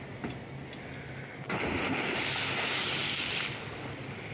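A person jumping from a deck into lake water: a sudden loud splash about one and a half seconds in, then water churning and settling for about two seconds.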